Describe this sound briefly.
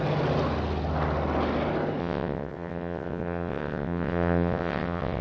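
A PBY-5A Catalina flying boat's two Pratt & Whitney R-1830 Twin Wasp radial engines and propellers droning steadily in a flypast.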